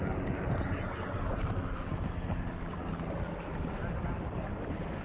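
Shallow seawater sloshing and splashing against a camera held at the waterline while a beach wheelchair is pulled through it, with wind buffeting the microphone. A sharp splash comes right at the start as the camera breaks the surface.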